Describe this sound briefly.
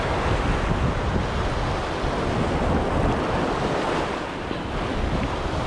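Sea waves washing and breaking around rocks in the shallows, with wind buffeting the microphone in a steady low rumble.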